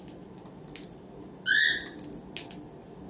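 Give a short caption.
Cockatiel pecking and cracking millet seeds: many small, faint clicks of beak and feet on the scale and table.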